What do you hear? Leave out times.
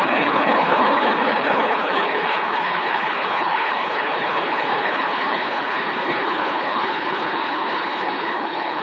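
Boeing 737-800's two CFM56-7B jet engines at takeoff power: loud jet noise.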